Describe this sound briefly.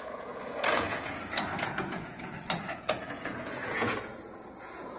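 Skateboard wheels rolling over a concrete skate park surface.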